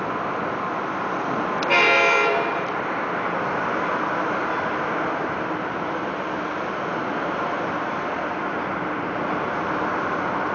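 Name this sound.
train horn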